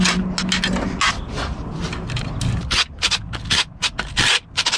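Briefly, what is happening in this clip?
Metal hand tools clicking and scraping against an air-cooled Volkswagen engine case during teardown.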